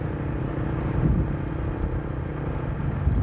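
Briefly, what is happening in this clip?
Motor scooter engine running steadily at cruising speed, with wind and road noise on a handlebar-level microphone.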